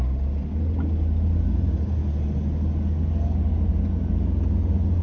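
Low, steady rumble of a car driving, heard from inside the cabin; it comes up suddenly at the start and holds.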